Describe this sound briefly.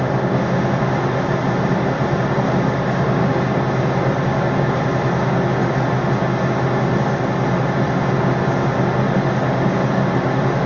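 Metal lathe running steadily, a radius form tool cutting a concave profile on the spinning workpiece for the final pass: a continuous hum of the lathe drive under the hiss of the cut.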